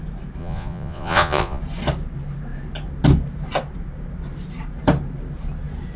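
Cardboard trading-card box and a plastic-cased card being handled by gloved hands: a handful of short knocks and scrapes of cardboard and plastic, the loudest about three seconds in.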